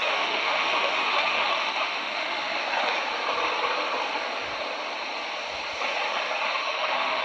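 Airbus A330 airliner's jet engines, heard from a distance as a steady rushing noise while the aircraft rolls along the runway.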